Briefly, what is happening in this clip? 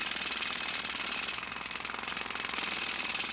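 Hand-held pneumatic air hammer with a chisel bit running continuously, chipping loose the top layer of unsound concrete on a bridge deck for deck repair.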